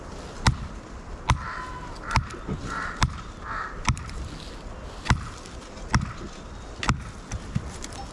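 Regular chopping strokes, a sharp knock about once a second, with a few short calls in the middle.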